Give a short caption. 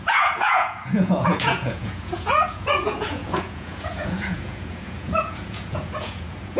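Poodle barking at a balloon, short sharp barks in clusters of two or three.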